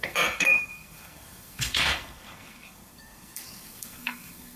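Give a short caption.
Washing up at a stainless-steel kitchen sink.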